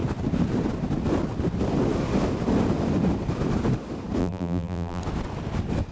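Strong, gusty wind buffeting the camera microphone: a loud, low, uneven rumble that surges and eases, dipping briefly about four seconds in. It is turbulent wind bouncing off the rock cutting beside the road.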